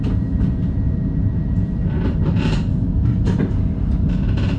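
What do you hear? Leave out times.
NS DDZ double-deck electric intercity train running at speed, heard from the driver's cab.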